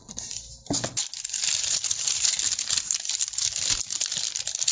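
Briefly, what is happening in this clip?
Paper and plastic food packaging crinkling and tearing as it is handled.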